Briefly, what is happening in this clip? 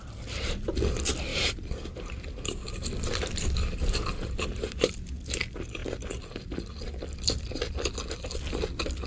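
Close-miked ASMR eating sounds of spicy Indonesian food eaten by hand: wet chewing with frequent sharp crunches of raw vegetables such as cucumber, and fingers scraping through the food. The crunches come irregularly.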